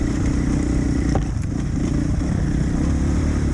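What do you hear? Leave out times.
Enduro dirt bike engine running and revving over a rough trail, its pitch rising and falling.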